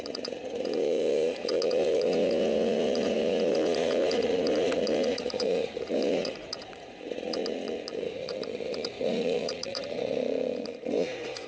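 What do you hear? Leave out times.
Enduro motorcycle engine being ridden on a dirt trail, the revs rising and falling over and over as the throttle is opened and closed through the bends.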